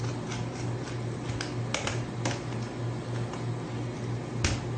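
A handful of irregular small clicks from a screwdriver and wire working a plastic contactor's terminal screws while a coil wire is fastened, the sharpest near the end. A steady low hum runs underneath.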